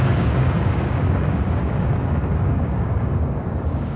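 A steady, low, noisy rumble that eases off slightly near the end.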